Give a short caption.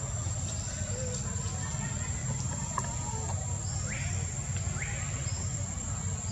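Steady high-pitched insect drone over a low, even rumble.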